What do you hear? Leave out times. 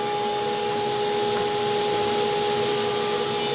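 Table saw running with a steady whine as it rips wooden boards lengthwise, the blade cutting through the wood.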